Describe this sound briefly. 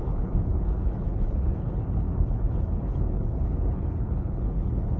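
Steady low rumble of road and tyre noise inside a Genesis GV70's cabin as it cruises on an expressway.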